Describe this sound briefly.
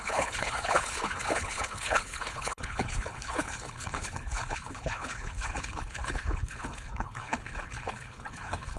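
Shallow water splashing and trickling as an Airedale terrier wades through it, in many small irregular splashes.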